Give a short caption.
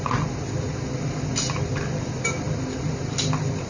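Kitchen knife cutting broccoli florets on a flexible cutting mat.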